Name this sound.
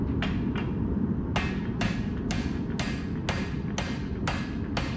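hammer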